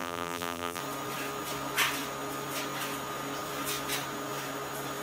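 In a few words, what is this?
room tone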